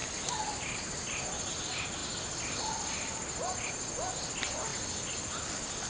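Insects droning in the swamp vegetation: a steady high-pitched whine like crickets, with short repeated chirps and a few quick rising chirps about three and a half seconds in.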